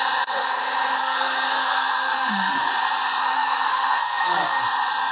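Electric heat gun blowing steadily over wet countertop epoxy to push the colours together. It stops just before the end.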